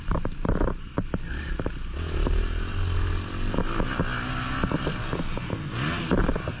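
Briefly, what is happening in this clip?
Honda CR250 motocross bike engine being ridden hard on a dirt track, its pitch rising and falling over and over as the throttle opens and closes. Wind buffets the microphone throughout.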